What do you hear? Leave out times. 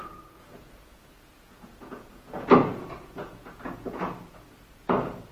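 Screwdriver and screws clicking, tapping and scraping against the metal front panel of an Indesit washing machine as screws are fitted, in an irregular string of small clicks and knocks.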